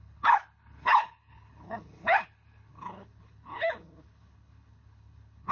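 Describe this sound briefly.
Small terriers barking.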